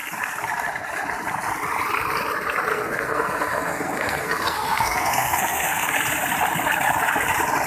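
Water gushing from an irrigation pipe outlet and splashing into an earthen channel: a steady rushing that grows louder.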